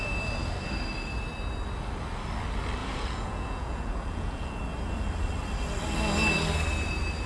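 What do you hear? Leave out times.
Electric FlyWing FW450 V2 RC helicopter in flight at 80% head speed: its rotor blades and motor run with a steady high whine and a wavering tone as the rotor speed shifts.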